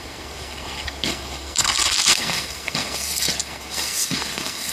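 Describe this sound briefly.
Crushed gravel crunching and scraping in several short spells.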